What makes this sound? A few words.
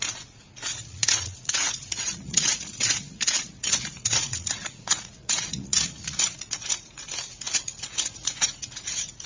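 weeding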